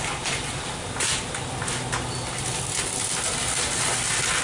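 Garlic bread frying in a skillet: a soft sizzle that grows louder over the last couple of seconds, with a few light clicks of handling earlier, the clearest about a second in.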